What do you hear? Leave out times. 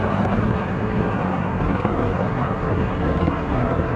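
Motorcycle engine running while riding, its note rising and falling several times with throttle and gear changes, under a steady rush of wind and road noise on the bike-mounted microphone.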